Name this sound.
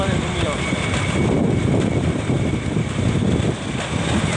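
wind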